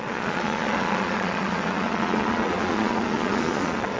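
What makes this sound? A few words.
earthmoving machine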